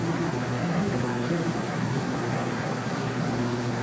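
Cessna 172's piston engine and propeller running steadily on approach to land, heard inside the cabin as a constant low hum over a wash of air noise.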